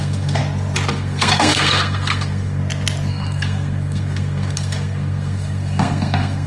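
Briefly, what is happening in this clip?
Small hard clicks and rattles in a few short clusters, from handling PC hardware (adapter and antennas) at a computer case, over a steady low hum.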